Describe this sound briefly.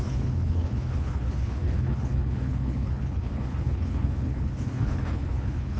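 Twin diesel engines of a Viking 64 sportfishing boat droning steadily at cruising speed, heard from the enclosed flybridge over a constant rush of wind and water.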